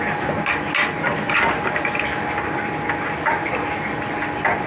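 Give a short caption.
Scattered small clicks and taps of a hand tool working at recessed hex screws inside a 3D printer's controller case.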